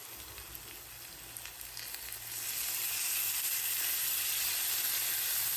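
Masala-coated chicken pieces frying in a cast-iron kadai: a steady sizzle that grows louder about two and a half seconds in, as lemon juice is squeezed into the hot pan.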